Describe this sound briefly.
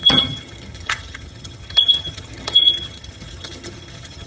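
Handheld infrared thermometer beeping: five short, high beeps at uneven intervals. This is its over-range warning, with the display showing "H" for a reading that is too high.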